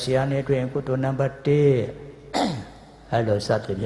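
A man speaking: a monk delivering a Burmese-language sermon into a microphone, in phrases with short pauses between them.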